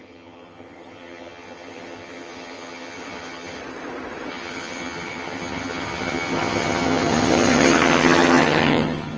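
Veteran car approaching along a road and passing close by, its sound growing steadily louder to a peak about eight seconds in, then quickly falling away.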